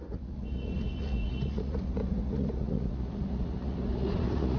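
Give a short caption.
Car driving on a highway, heard from inside the cabin: a steady low engine and tyre rumble, with road and wind noise swelling at times. The sound drops away abruptly for a moment a few times.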